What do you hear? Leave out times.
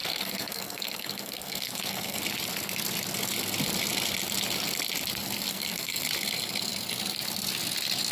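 Steady rain with rainwater running over a waterlogged yard, an even watery hiss.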